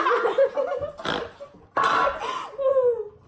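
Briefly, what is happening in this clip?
Girls laughing loudly in outbursts.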